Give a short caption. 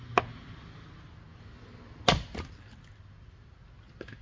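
A heavy splitting tool strikes a wet, stringy firewood round with sharp wooden chops.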